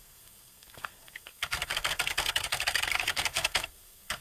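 Computer keyboard typed on quickly: a fast run of keystrokes starts about one and a half seconds in and lasts about two seconds, followed by a few more taps near the end.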